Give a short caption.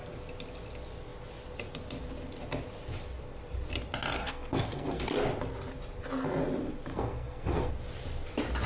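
Light clicks, taps and knocks of a projector power supply circuit board and small metal tools handled on a workbench.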